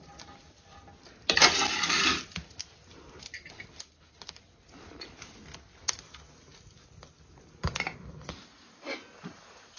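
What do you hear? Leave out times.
Kitchen clatter at a wood-burning cookstove: scattered knocks and clicks.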